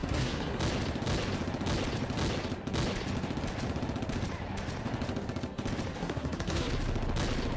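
Sustained, loud automatic gunfire: rapid shots packed densely together over a deep rumble.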